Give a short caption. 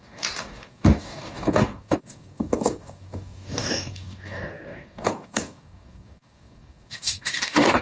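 Small objects being picked up and set down in a wooden drawer: scattered light clicks and knocks.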